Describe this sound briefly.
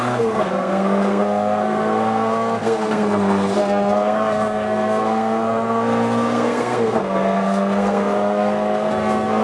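Volkswagen Golf II GTI 16V's four-cylinder engine heard from inside the cabin at rally pace.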